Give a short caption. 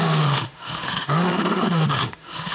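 Male lion roaring: a few long roars that swell and fade in pitch.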